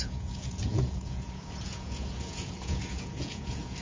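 Indoor shop background: a steady low hum with faint voices, a short high rustle just after the start and a soft knock about a second in, typical of handling merchandise while filming.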